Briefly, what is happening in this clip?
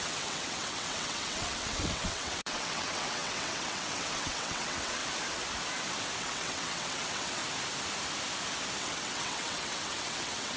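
Steady, even rush of a tall mountain waterfall heard close up.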